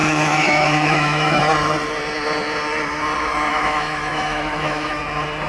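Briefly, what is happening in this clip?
Motor of a Lesro Rapier radio-controlled model speedboat running steadily as the boat crosses the pond.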